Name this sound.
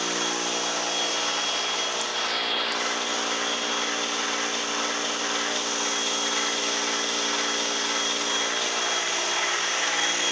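electric motor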